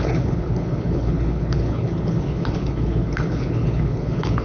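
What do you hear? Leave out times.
White plastic fork stirring stringy, cheesy cauliflower mac and cheese in a plastic container: soft squishing with scattered faint clicks, over a steady low background hum.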